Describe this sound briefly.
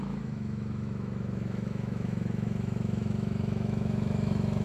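Small engine of a children's mini ATV running steadily, getting louder as the quad drives closer.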